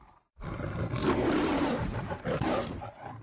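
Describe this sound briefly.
Lion roaring, the Metro-Goldwyn-Mayer logo roar: a brief soft growl.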